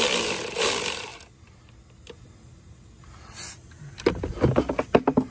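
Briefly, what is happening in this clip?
Milwaukee cordless ratchet spinning a nut off a battery terminal: a short blip.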